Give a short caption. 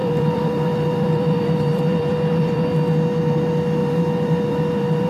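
Airbus A321 engine noise heard inside the cabin while taxiing.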